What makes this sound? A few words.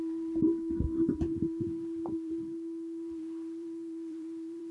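singing bowl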